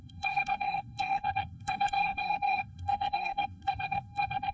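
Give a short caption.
Morse code (CW) from the Xiegu X6100 transceiver: a single-pitch tone keyed rapidly in dots and dashes.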